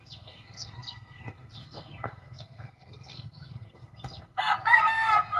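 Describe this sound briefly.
Free-range chickens clucking softly.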